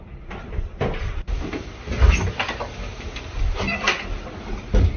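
Clicks and knocks of a glass entrance door's handle and latch as it is opened, over a rushing hiss with some handling noise.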